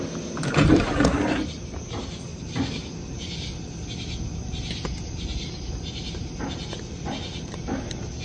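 Night insect chorus, crickets or katydids, with a steady high trill and repeated pulsing chirps a little over once a second. A brief louder rustle comes about half a second in.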